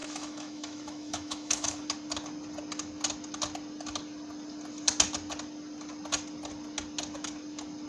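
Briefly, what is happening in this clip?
Typing on a computer keyboard: irregular keystroke clicks, some in quick clusters, with a steady hum underneath.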